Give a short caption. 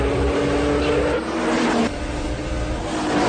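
Car engines revving hard and accelerating in a drag race, a supercharged muscle-car V8 and a sports car.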